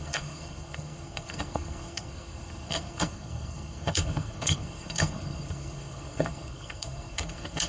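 Irregular sharp metallic clicks and clinks as the steel gears and shafts of a Derbi AM6 gearbox are pressed and worked into place in the aluminium crankcase, about a dozen, the loudest in the middle and near the end.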